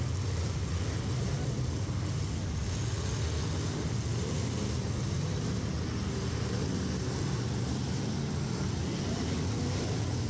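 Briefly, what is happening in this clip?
A pack of demolition derby cars with their engines running and revving together in a dense, steady din.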